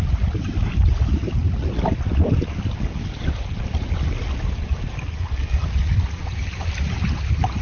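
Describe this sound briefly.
Wind buffeting the microphone in gusts.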